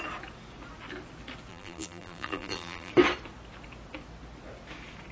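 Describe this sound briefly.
A spoon scraping and clinking against a porcelain plate while the last bits of food are gathered up: a series of short, sharp clinks.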